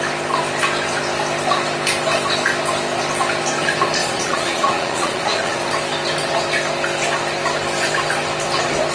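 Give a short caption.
Steady trickling and bubbling of aquarium water with many small drips, over a constant motor hum, as from an aquarium pump.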